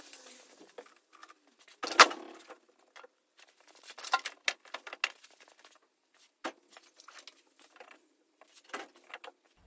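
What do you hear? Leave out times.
Scattered metal clinks, taps and knocks as an RB30 engine is worked down into a car's engine bay onto the K-frame.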